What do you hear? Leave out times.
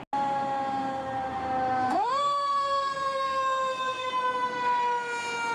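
Sirens of a 2018 Pierce Arrow XT fire engine responding to a call.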